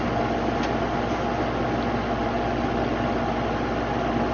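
Air conditioner running with a steady hum and a few constant tones.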